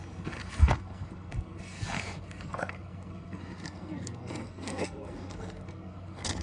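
A plastic toy garbage truck and a small plastic toy bin handled by hand: scattered rubbing and scraping of plastic and taped paper, with a sharp knock about a second in and another near the end.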